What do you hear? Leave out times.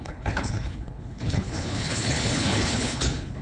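Laguna fiber raku kiln's top-hat shell being raised on its frame.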